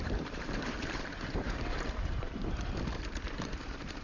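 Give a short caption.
Wind buffeting a handlebar-mounted camera's microphone over the rattle of mountain bike tyres and frame on a gravel track.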